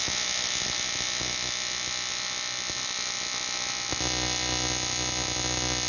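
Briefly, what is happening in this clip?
The welding machine hums with its fan running.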